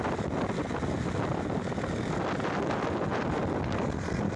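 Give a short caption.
Steady engine and road noise of a moving vehicle, with wind buffeting the microphone.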